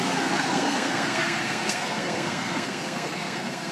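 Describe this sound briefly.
Steady outdoor background noise.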